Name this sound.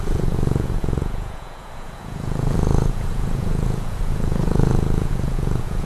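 purr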